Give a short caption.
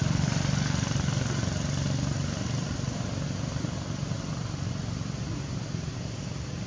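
A motor vehicle's engine running off-screen.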